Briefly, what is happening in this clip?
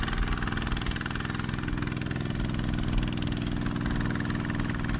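Two-wheel walking tractor's single-cylinder diesel engine running steadily while it pulls a loaded trailer through the field.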